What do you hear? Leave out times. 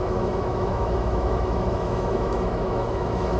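ACMI 300 W xenon endoscopy light source running with a steady hum from its cooling fan. Four sharp clicks come as its light-guide adapter turret is turned from one connector position to the next.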